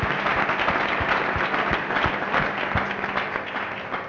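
Congregation applauding: many hands clapping, dense and irregular, at an even level throughout.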